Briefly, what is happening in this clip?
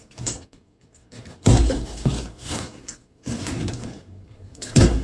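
Woven plastic sack wrapping and plastic packing straps being cut with a blade and torn open by hand from a cardboard carton.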